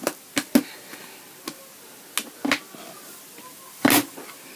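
Clicks and knocks of a clear plastic tub's snap-on lid being pressed shut and the plastic tubs being handled, several small clicks in the first three seconds and one louder knock about four seconds in.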